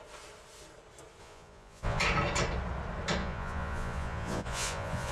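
Lighting a Mr. Heater portable propane heater: a few sharp, irregular clicks, typical of its push-button igniter, over a low steady noise that starts suddenly about two seconds in.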